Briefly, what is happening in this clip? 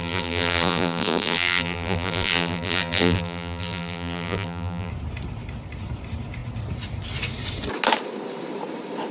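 Pencil scratching marks onto a wooden board and a steel try square being shifted and set down: scattered short scrapes and light taps, with pauses between.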